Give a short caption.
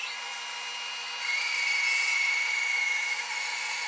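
Bandsaw starting up and running.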